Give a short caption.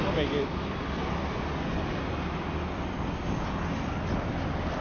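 Steady street traffic at a busy signalized intersection.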